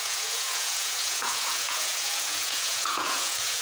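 Mixed vegetables (potato, carrot, peas, tomato) frying in oil in a kadhai on a gas stove, a steady sizzling hiss. A few light clicks sound over it, with a louder knock about three seconds in.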